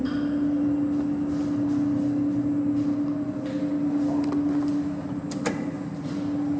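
Elevator machinery running with a steady hum heard through the shaft from the landing, with a few light clicks and one sharp click about five and a half seconds in as the landing call button is pressed.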